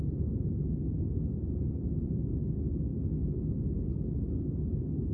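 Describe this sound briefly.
Steady low rumble of an easyJet Airbus A320-family airliner's jet engines and rushing air, heard from inside the passenger cabin during the climb after takeoff.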